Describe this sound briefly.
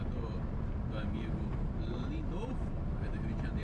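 Mercedes-Benz Atego truck's diesel engine running steadily at cruising speed, heard from inside the cab, with tyre noise from the wet road.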